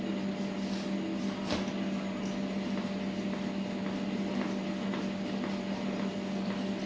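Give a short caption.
A steady mechanical hum with an even hiss, like a room appliance running.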